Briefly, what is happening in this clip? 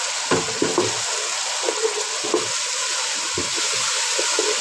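Chopped tomatoes and onions frying in hot ghee in a pot, sizzling steadily, while a wooden spatula stirs the mixture with scattered short scrapes and knocks against the pot.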